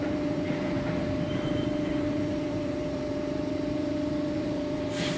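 Hydraulic pump unit of a CNC hydraulic guillotine shear running with a steady hum, with a brief sharp hiss shortly before the end.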